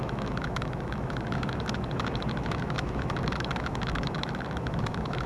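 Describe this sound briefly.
Lorry cab interior while cruising on a motorway: a steady engine drone under continuous tyre and road noise.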